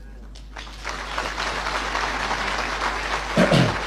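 Audience applauding, starting about a second in and carrying on to the end, with a brief voice heard over it near the end.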